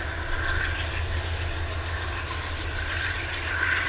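Diesel freight locomotive moving away down the line, its engine a steady low rumble.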